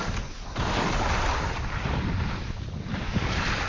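Skis sliding and scraping on hard, crusty spring snow, a loud hiss that swells and eases twice with the turns, under the rumble of wind buffeting the microphone.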